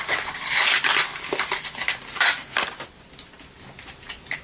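Plastic packaging of a tube of gel glue crinkling and crackling as it is opened: irregular sharp crackles, loudest about a second in and again halfway through, then fainter scattered clicks.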